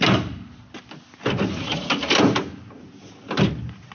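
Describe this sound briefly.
Pickup tailgate with a built-in fold-out step and grab handle being lowered, unfolded and stood on: a string of metal clunks, latch clicks and rattles.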